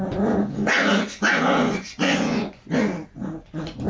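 Four-week-old Alaskan Malamute puppies growling while they play-fight: a string of short, rough growls, loudest in the first half and fading out near the end.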